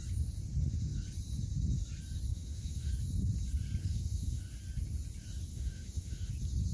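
Wind rumbling on the microphone over a tidal mudflat. A bird gives short calls about twice a second, and grass insects chirr high and continuously.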